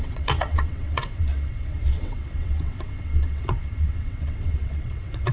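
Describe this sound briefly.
Flathead screwdriver backing a butt-plate screw out of a wooden shotgun stock: irregular light clicks and ticks, a few at a time, over a low handling rumble.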